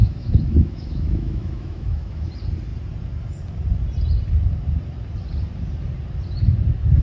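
Outdoor forest ambience: an uneven low rumble, stronger near the start and near the end, with faint, short, high chirps from a small bird or insect repeating about once a second.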